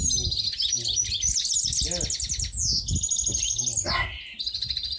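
Cock finch mules (canary–finch hybrids) singing in their cages: fast rattling trills and rolls mixed with quick chirps, with more than one bird going at once. A quick downward-sliding note comes about four seconds in.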